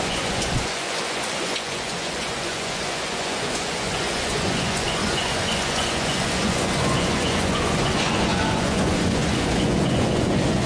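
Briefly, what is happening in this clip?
Heavy rain falling steadily in a dense hiss.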